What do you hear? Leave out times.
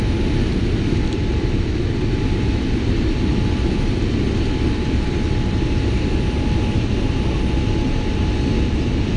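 Steady cabin noise inside a Boeing 787 airliner in flight on descent: a deep, even rumble of engines and airflow, with a thin steady whine over it.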